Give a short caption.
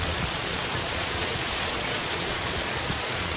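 Heavy rain pouring down steadily on a street and parked cars, a dense even hiss.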